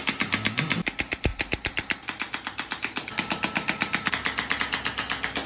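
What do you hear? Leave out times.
Radial shockwave therapy handpiece firing against a patient's shoulder: a rapid, even train of sharp clicks that runs without a break.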